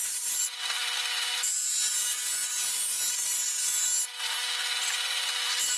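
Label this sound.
jointer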